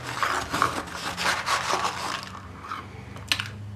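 Tablespoon scooping baking soda powder, a gritty scraping and crunching, then a light tap near the end.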